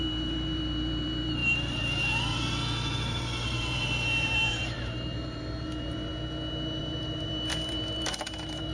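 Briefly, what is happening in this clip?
A radio-controlled model Hitachi 870 excavator working: a steady mechanical whine from its drive.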